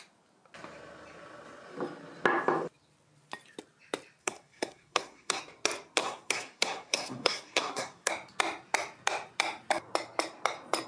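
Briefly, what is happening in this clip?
Hook knife carving out the hollow of a small wooden bowl.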